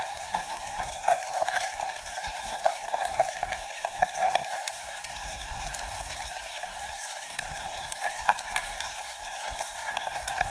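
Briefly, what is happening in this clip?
Muffled underwater sound picked up through a camera's waterproof housing.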